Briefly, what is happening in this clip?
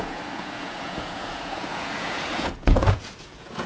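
Cardboard model-kit box being opened and unpacked by hand.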